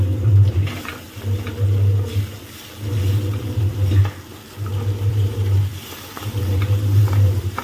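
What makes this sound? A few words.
electric cooktop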